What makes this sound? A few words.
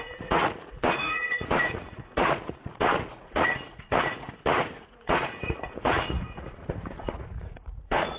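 pistol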